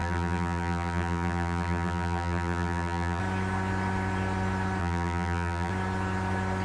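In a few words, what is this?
mains hum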